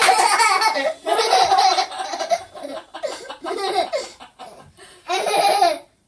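A toddler laughing in a run of high-pitched bursts that stops about five and a half seconds in.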